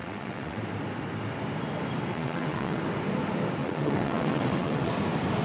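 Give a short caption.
A vehicle drives past on a city street.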